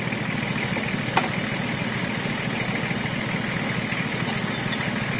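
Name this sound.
car engine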